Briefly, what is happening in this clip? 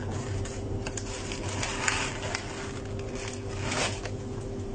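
Thin plastic carrier bag rustling and crinkling in short bursts, with a few light clicks, over a faint steady hum.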